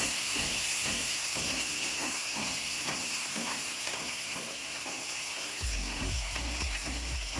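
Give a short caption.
Ground masala paste sizzling as it fries in hot oil in a kadhai.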